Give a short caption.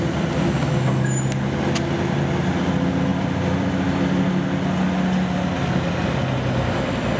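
General Electric 45-ton diesel locomotive running as it hauls slowly past: a steady low diesel engine note whose pitch shifts a little over time, with a fainter high whine wandering up and down in pitch above it.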